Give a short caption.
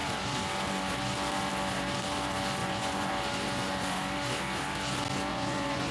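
Brush cutter (grass-cutting machine) fitted with nylon trimmer line, its engine running steadily at cutting speed as the spinning line cuts grass.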